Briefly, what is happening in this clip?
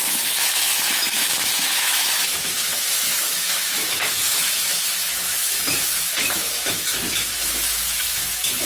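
Food sizzling as it is stir-fried in a wok, with a metal spatula scraping and clicking against the pan.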